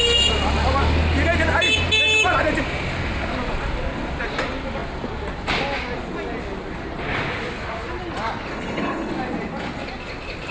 Xiamen Road, Shanghai - Walking through the old neighborhoods
Walking through the old neighborhoods, Various materials mall, Traffic Sound, Shopping street sounds, The crowd, Bicycle brake sound, Trumpet, Brakes sound, Footsteps, Bicycle Sound, Motor vehicle sound, Binaural recording, Zoom H6+ Soundman OKM II